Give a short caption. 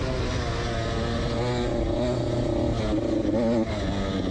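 Motocross bike engine revving hard and easing off as it is ridden around a dirt track.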